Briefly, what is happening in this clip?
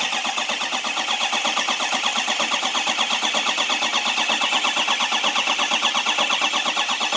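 Ford 6.0 Power Stroke V8 turbodiesel turning over on its starter.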